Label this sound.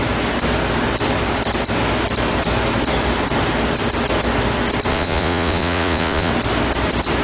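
radiation detector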